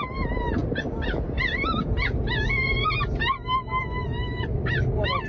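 Two young puppies whining and yelping over and over inside a plastic pet crate, a few cries drawn out into short howls about halfway through, over the low rumble of the car. They are crying at being shut in the crate.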